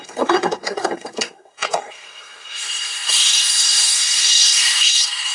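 Metal pipe clamps being loosened and rattled off a glued-up board, then a jointer's motor running with a steady hum. About two and a half seconds in, the cutterhead bites into the board for about two seconds as it is fed across, then the machine runs on empty.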